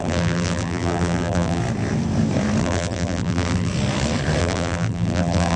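Several racing ATVs' engines at once, revving hard and backing off, their pitches rising and falling over one another.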